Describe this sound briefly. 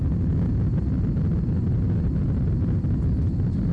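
Jet airliner cabin noise by a window over the wing: a loud, steady rumble of engines and rushing air, with a faint high whine above it.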